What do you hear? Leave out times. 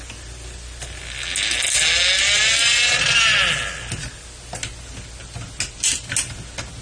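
Toy forklift's friction-gear motor whirring as the toy is rolled along.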